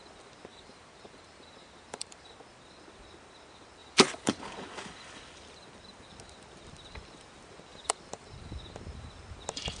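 A PSE X-Force compound bow fired once, about four seconds in: a single sharp snap of the string, followed by a second or so of noise. A second, smaller sharp click comes about four seconds later.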